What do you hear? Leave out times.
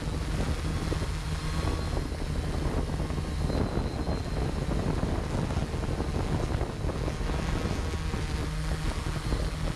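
Quadcopter drone's electric motors and propellers running, a steady buzzing drone with a slight shift in pitch now and then as it manoeuvres.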